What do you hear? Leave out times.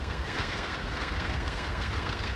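Wind buffeting the microphone, a steady low rumble under a hiss of wind and choppy water.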